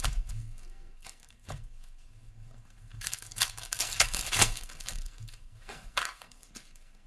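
Foil wrapper of a hockey trading-card pack being torn open and crinkled by hand: a few sharp crackles, then a dense run of crinkling midway through, and one last crackle later on.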